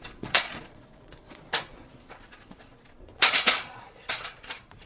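Metal stepladder being set up and climbed: several sharp metallic clanks and knocks, the loudest cluster about three and a half seconds in.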